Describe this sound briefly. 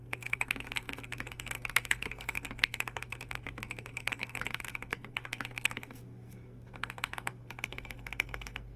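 Fast, continuous typing on a KBD67Lite 65% custom mechanical keyboard with lubed ThicThock Marshmallow switches on a polycarbonate plate and PBT KAT-profile keycaps. The keystrokes are deep and thocky, with a few brief pauses.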